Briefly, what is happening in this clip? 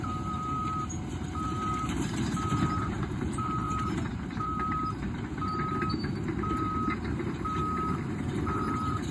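Caterpillar D5R2 XL bulldozers working, their diesel engines and crawler tracks running steadily under load.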